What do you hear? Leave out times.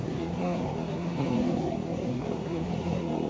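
Snorkeled ATV engine running steadily.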